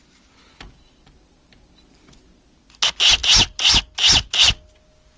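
Handheld power drill run in several short bursts, a larger twist bit shaving out a countersink around a screw hole in an aluminum bar held in a vise. A small knock comes about a second before the drilling.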